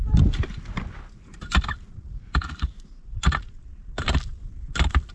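About six sharp knocks or clicks, a little under a second apart.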